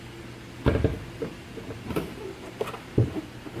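Clunks and clicks of a minivan's hood being unlatched and lifted open: a knock about a second in, a few sharp clicks, then a heavier thump a little after three seconds. A steady low hum runs underneath.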